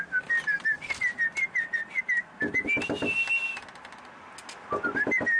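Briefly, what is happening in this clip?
A man whistling a tune in many short, wavering notes.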